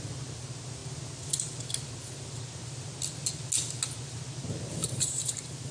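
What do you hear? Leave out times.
Handling noise.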